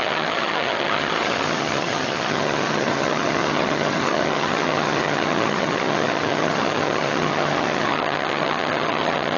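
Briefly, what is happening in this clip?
Whitewater of the Brenta river rushing steadily and loudly, a continuous even roar of moving water.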